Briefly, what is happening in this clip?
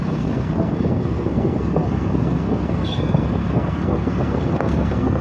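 Motorcycle engine running steadily while riding in town traffic, with wind buffeting the microphone.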